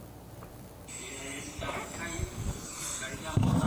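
Sound played through a loudspeaker being set up: a hiss comes on suddenly about a second in, then a voice, and a loud crackling pop near the end.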